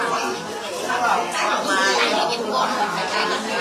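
Several people talking over one another in overlapping chatter.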